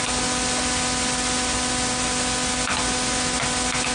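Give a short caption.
Typing on an Apple IIe keyboard: irregular runs of key clicks with short pauses between them, over a steady electrical hum.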